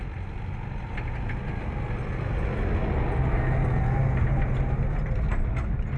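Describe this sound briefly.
John Deere tractors hauling silage trailers drive past with engines running.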